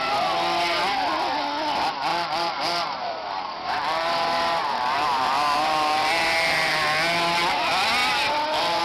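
Several nitro RC truck engines revving up and down at once, their buzzing pitch rising and falling as the trucks accelerate and back off. The sound drops away suddenly near the end.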